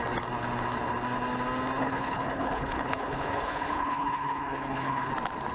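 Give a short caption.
KA4 junior racing kart's 100cc two-stroke engine at racing speed, heard from onboard: a loud, steady buzz whose pitch rises and falls gently as the driver works through corners.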